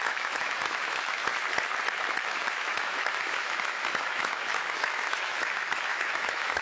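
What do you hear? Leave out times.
Audience applauding steadily, a dense mass of hand claps.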